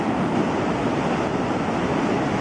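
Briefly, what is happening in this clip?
Whitewater of the Khone Phapheng falls on the Mekong River rushing steadily over rock ledges and through rapids.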